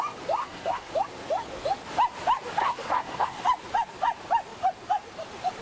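Hen calling: a rapid, unbroken run of short rising squawks, about four a second, that drop a little lower and fainter near the end.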